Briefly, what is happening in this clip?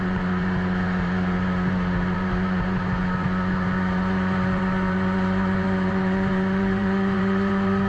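Small youth ATV engine running, heard close up from a camera on the quad.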